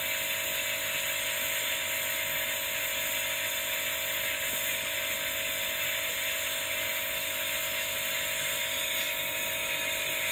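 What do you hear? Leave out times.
Gas torch flame hissing steadily while it heats a copper cabochon for Keum Boo.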